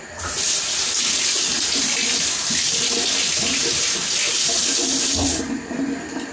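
Kitchen tap running into the sink for about five seconds, a steady hiss of water that stops suddenly, with a low knock just before it cuts off.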